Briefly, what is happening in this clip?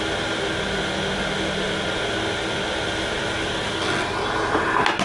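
Mosaic Palette 2 multi-filament splicer running: a steady mechanical whir and hum. This is its ordinary working noise, not very loud but enough to carry into a recording.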